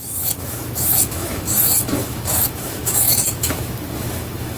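Fabric scissors cutting through a men's shirt along a seam: a series of short snipping strokes a little under a second apart, easing off near the end.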